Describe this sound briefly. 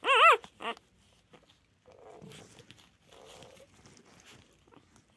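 Two-day-old newborn puppy, eyes not yet open, whimpering and squeaking in short pitched cries at irregular intervals.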